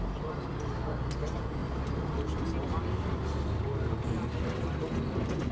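Inside a city bus pulling away from a stop and driving: steady low engine and road rumble with scattered rattles, under people's voices.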